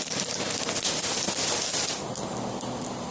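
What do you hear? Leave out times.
Food frying in a pan over a small wood fire.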